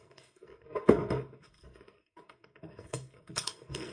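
Cardboard toy boxes being handled and set down on a glass tabletop: one solid thump about a second in, then a few lighter knocks and rustles of the boxes.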